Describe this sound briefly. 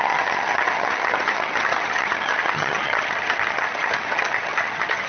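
Audience applauding steadily: a dense spatter of many hands clapping.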